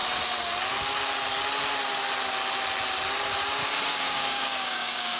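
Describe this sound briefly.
Angle grinder with a wire wheel brush running against a rusty bench-vise part, stripping off the rust; its motor whine wavers as the wheel is pressed onto the metal.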